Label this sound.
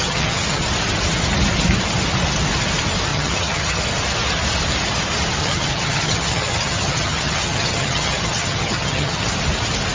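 thunderstorm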